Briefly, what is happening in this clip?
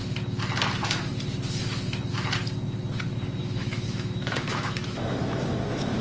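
Sheets of paper rustling and being handled in short, irregular scratchy strokes over a steady low hum.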